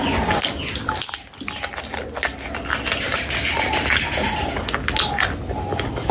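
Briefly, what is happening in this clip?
Close-miked chewing and biting of a mouthful of Indian curry, with many short wet mouth clicks throughout.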